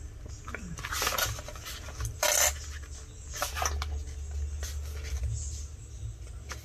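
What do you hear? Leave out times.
Scattered light clicks and taps of paper and small craft pieces being handled and shifted on a work surface.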